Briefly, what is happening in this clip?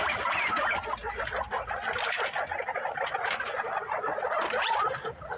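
Peru-breed guinea pigs feeding together on corn husks: a dense, steady chatter of small squeaks mixed with chewing and rustling.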